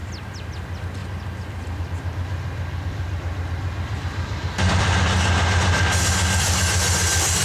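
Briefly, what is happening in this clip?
A GE wide-cab diesel locomotive approaches and passes close by.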